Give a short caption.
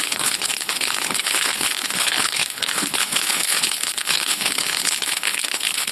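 Dense, steady crackle and hiss, a stream of tiny clicks over a bright noise: a vintage film-crackle effect.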